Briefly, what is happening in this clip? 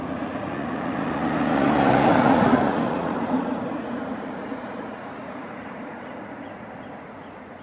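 Cars passing by on a road.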